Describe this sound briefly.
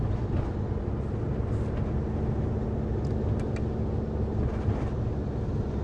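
Camper van driving along a mountain road: a steady engine drone and tyre-on-road rumble, heard from the moving vehicle.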